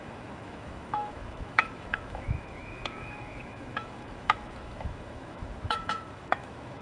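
Spatula clinking and scraping against a cast-iron Dutch oven while chorizo is stirred: about a dozen sharp, irregular clinks, some ringing briefly.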